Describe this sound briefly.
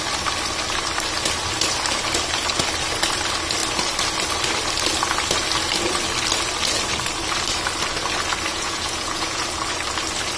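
Chicken chapli kababs shallow-frying in hot oil in a frying pan: a steady sizzle with many small scattered pops and crackles.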